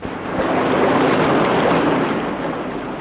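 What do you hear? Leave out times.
Rushing, crashing water noise of an aircraft ditching into rough sea and throwing up spray, a Liberator bomber set down along the wave troughs.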